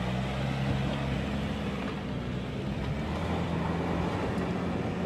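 An off-road 4x4's engine running steadily at a low, even pitch.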